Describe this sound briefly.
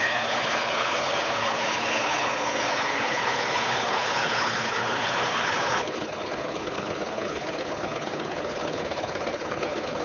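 M1A1 Abrams tank running close by, its AGT1500 gas turbine whining over the clatter of its tracks.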